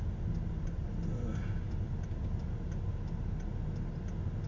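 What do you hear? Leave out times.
Inside a 2005 Chevrolet Silverado pickup's cab: the engine and road noise make a steady low rumble, with a faint, regular ticking over it that fits the turn signal.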